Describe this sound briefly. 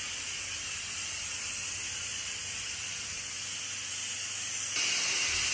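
Pressure-washer foam lance spraying snow foam.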